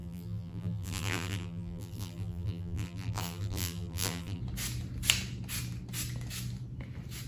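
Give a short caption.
Plastic trigger spray bottle misting orchid leaves.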